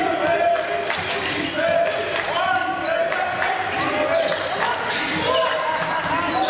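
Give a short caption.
Basketball being dribbled on a hardwood court, with repeated bounces, amid voices of players and spectators echoing in a large hall.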